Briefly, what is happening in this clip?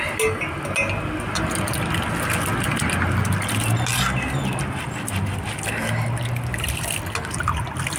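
Water sloshing, trickling and dripping as soaked split moong dal is rubbed by hand in a pan of water to loosen its skins, and the water is strained off through a plastic strainer into a metal bowl.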